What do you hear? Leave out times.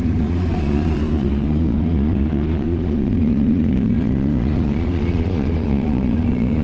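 Motorcycle engine pulling away from a stop and accelerating through the gears, its pitch rising several times in a row, over road and wind noise.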